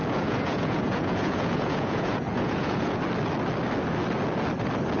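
Steady rush of wind buffeting the microphone at the open window of a moving diesel locomotive, with the train's running noise mixed in.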